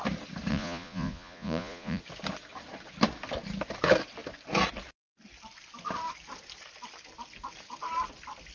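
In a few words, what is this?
chicken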